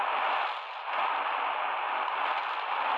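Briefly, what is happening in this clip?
Shortwave static from the XHDATA D-328 pocket radio's speaker: a steady hiss with a few faint crackles as the radio is tuned between stations on the low shortwave band.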